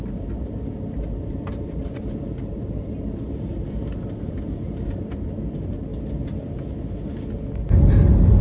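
Jet airliner cabin noise while the plane rolls along the ground: a steady low rumble of the engines and wheels, with a faint hum. About seven and a half seconds in it turns abruptly much louder, the engine noise of the climb-out just after lift-off.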